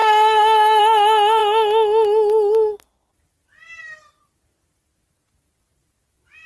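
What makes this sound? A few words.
cat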